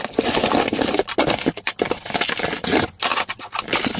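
Cardboard box being opened and clear plastic bags of parts rustling and crinkling as they are handled and set down, with scattered sharp taps and clicks.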